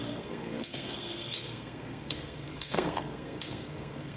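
Two metal Beyblade tops spin in a plastic stadium with a faint steady whir. They clash with sharp metallic clinks about six times, spaced evenly under a second apart.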